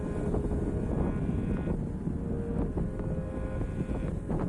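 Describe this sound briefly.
Steady low rumble of a vessel under way on the open sea, with wind buffeting the microphone and a faint steady hum coming and going over it.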